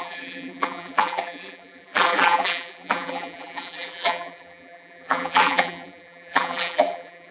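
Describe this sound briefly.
A dull kitchen knife slicing raw beef steak on a plastic cutting board: irregular knife strokes and taps of the blade on the board, about a dozen spread out with pauses between.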